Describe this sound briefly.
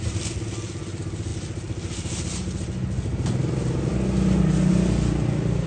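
Hand ice shaver scraped back and forth over a block of ice.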